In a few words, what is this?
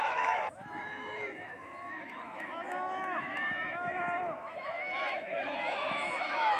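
crowd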